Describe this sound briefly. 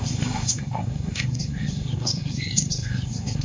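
Many small birds chirping and calling, short rising and falling notes coming thick and fast, over a steady low background rumble.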